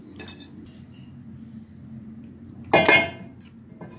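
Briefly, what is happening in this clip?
Occasional clinks and knocks against a steel bowl and a ceramic plate as marinade-coated chicken pieces are handled and turned by hand.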